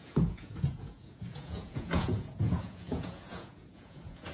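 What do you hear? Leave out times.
A large cardboard box being opened by hand: its top flaps are pulled open and the cardboard rustles, scrapes and knocks several times at uneven intervals.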